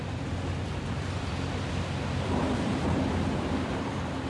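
Hydraulic demolition excavator working a concrete rubble pile: a steady engine hum under the rumble and crunch of debris, swelling louder about halfway through.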